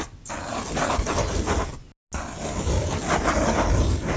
Sound effects > Objects / House appliances
Pencil scribble aggressively
Pencil scribbles/draws/writes/strokes aggressively.
write, draw